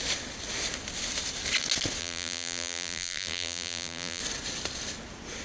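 Two short crunching rustles, one about one and a half seconds in and a weaker one about a second and a half later: handling noise from a person moving and handling things.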